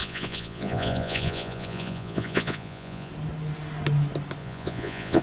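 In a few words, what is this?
water tap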